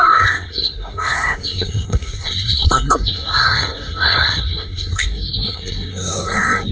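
Green pet parrot squawking: a run of short, harsh calls roughly one a second, with a louder whistled note near the start.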